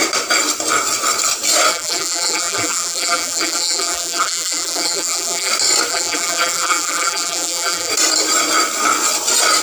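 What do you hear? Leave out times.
Steel ladle scraping and clinking against the sides and bottom of an aluminium pressure cooker, stirring onion paste frying in oil, with a steady sizzle underneath.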